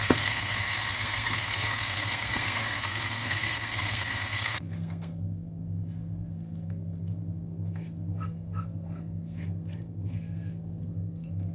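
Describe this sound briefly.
Spice seeds sizzling and crackling in hot oil in a small pan, with a few sharp pops.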